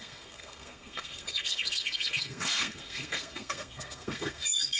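Mandarin oranges being peeled by hand, close up: the rind tears and crackles in quick irregular bursts, with a louder rip about two seconds in. Bird chirps sound in the background.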